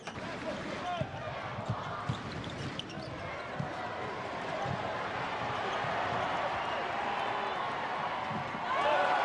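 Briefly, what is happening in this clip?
Handball match sound from court level: a handball bouncing on the indoor court over steady arena crowd noise, which swells loudly several times.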